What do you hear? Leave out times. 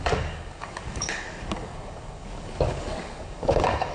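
Knocks, clunks and rattles of a Creality CR-6 SE 3D printer's metal gantry frame being handled and set onto its base.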